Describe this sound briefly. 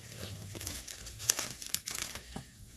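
Plastic packaging rustling and crinkling in irregular bursts as a clear plastic wrap is pulled off a soft fabric pouch.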